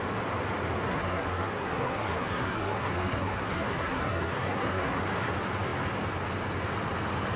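Steady cockpit noise of a Cessna Citation 501 jet in flight: an even rush of airflow over the cabin mixed with its twin turbofan engines, unchanging throughout.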